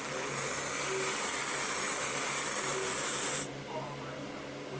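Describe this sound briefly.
Whipped-cream aerosol can spraying.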